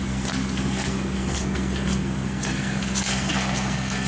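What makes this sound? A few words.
footsteps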